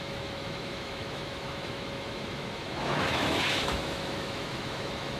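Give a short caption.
Steady drone of the MC-130H Combat Talon II's four turboprop engines heard inside the cargo hold.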